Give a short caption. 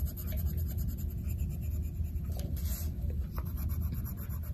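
Coloured pencil scratching on paper in quick back-and-forth shading strokes, over a steady low rumble.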